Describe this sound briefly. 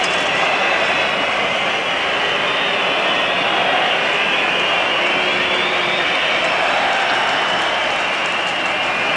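Steady crowd noise from a full football stadium, a constant wash of many voices.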